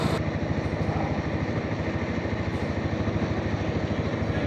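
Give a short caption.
Riding lawn mower engine running steadily with a fast, even firing pulse.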